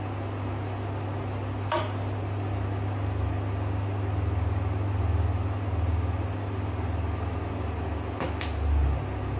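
Steady low hum of the electric cooktop under the soup pot. A sharp click about one and a half seconds in and two quick clicks near the end come from the spice shakers being handled.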